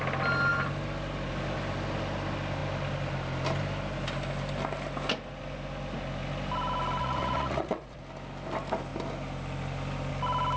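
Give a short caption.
John Deere 26G compact excavator's diesel engine running steadily under hydraulic work.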